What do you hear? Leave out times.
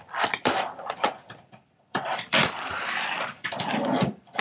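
Plastic DVD cases being handled and stacked on a wooden floor: a run of sharp clicks and clatters, with a couple of longer scraping stretches as cases slide.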